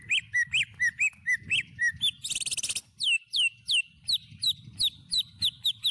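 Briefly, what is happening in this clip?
Cucak ijo (greater green leafbird) singing in fast runs of loud whistled notes that sweep down in pitch. There are five bouts with short pauses between them, broken by a few brief harsh, noisy bursts.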